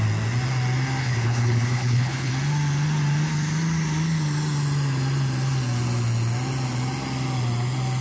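A pulling truck or tractor engine run hard at high revs for the whole stretch, its pitch wavering slowly up and down as it works under the load of the pull.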